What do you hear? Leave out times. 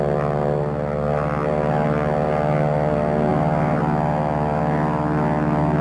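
Propeller aircraft engines droning steadily, one continuous pitched hum.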